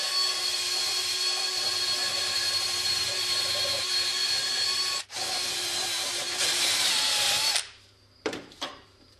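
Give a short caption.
Power tool driving a rotary wire wheel, scrubbing rust off small steel parts clamped in a vise.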